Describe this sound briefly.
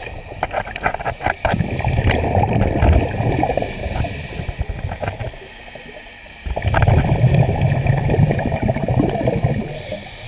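Scuba diver breathing through a regulator underwater: long bubbling exhalations alternate with short hissing inhalations, three breaths in all. A few sharp clicks fall between them.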